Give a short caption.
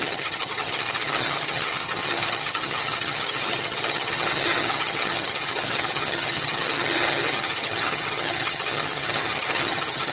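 Domestic sewing machine running steadily, stitching free-motion embroidery through fabric.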